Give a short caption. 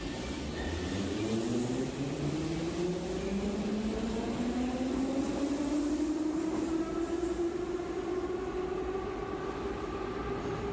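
Electric metro train accelerating away from a station.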